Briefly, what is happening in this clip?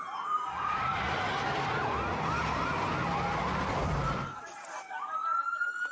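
Police car sirens: a slow wailing tone.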